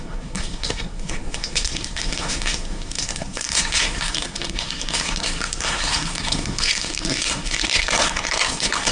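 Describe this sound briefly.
Foil wrapper of a Magic: The Gathering booster pack crinkling and tearing as it is pulled open by hand, in irregular crackly bursts.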